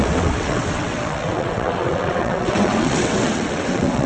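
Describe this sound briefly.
Wind buffeting the microphone over a steady rushing roar from the Blue Angels' F/A-18 Super Hornet jets flying in formation overhead.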